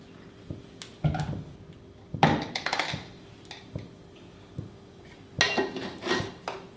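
Kitchen clatter of a glass oil bottle and a small spice jar being picked up, capped and set down on the countertop: four bunches of knocks and clinks. A range hood fan hums steadily underneath.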